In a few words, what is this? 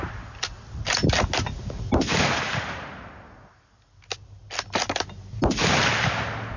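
rifle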